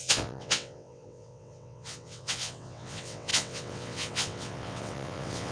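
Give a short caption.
Vintage Wizard two-speed reversible box fan switched on at high speed with a click: its motor hums and the rush of air grows steadily as the blades come up to speed.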